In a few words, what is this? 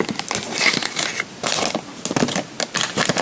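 foil wrapper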